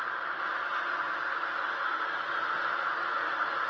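HO scale model passenger train running on the layout: a steady rattling whir.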